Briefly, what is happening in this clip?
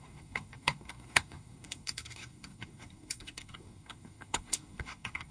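Irregular small clicks and taps of hands and a small screwdriver working inside an open plastic RC transmitter case, as the newly fitted gimbals' screws are nipped up and the wiring is handled.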